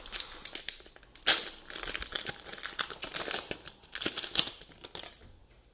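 Foil wrapper of a Donruss football card pack being torn open by hand, crinkling and crackling, with one sharp loud tear about a second in. The crinkling dies away shortly before the end.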